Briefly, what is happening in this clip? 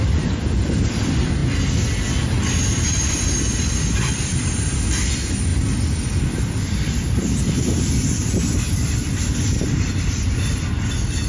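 Double-stack intermodal well cars of a freight train rolling past on a curve: a steady low rumble of steel wheels on rail, with high wheel squeal now and then and a few clanks.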